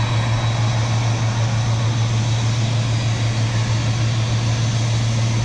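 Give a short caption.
Boeing 767-300F freighter's twin General Electric CF6-80C2 turbofans running at taxi power: a steady deep rumble under an even jet rush, with a faint high whine.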